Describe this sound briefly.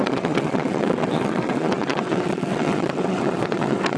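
Mercury 200 EFI V6 outboard running steadily at speed as the bass boat planes, mixed with heavy wind buffeting on the microphone and the rush of the wake's spray.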